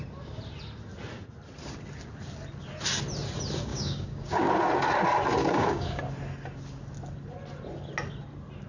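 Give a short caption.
Scattered metallic clicks and knocks of a wrench working on the oil filter cover of a Bajaj Platina motorcycle engine, as the cover is loosened for an oil change.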